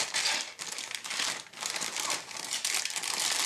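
Clear plastic bag crinkling as a plastic model-kit sprue sealed inside it is handled and pressed flat on a cutting mat, with a short lull partway through.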